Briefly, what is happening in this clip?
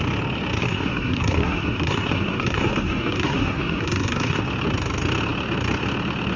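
Tractor diesel engine running steadily.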